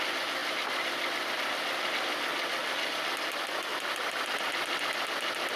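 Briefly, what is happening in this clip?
Volkswagen 2.3 V5 petrol engine idling with a misfire while one ignition lead is off the coil pack; it runs slightly rougher with that cylinder cut, showing that cylinder is still firing.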